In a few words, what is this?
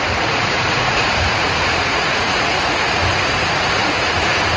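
background noise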